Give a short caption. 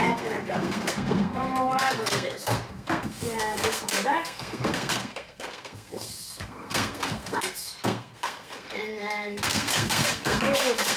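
A boy's low, unclear talk with the plastic clicks and rattles of a Nerf Elite Delta Trooper blaster being handled.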